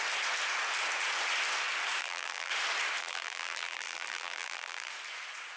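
Steady applause from a crowd, choir members among those clapping, fading away over the last couple of seconds.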